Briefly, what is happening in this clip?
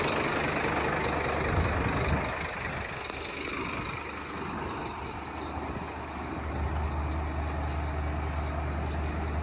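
Scania P230 truck's diesel engine idling.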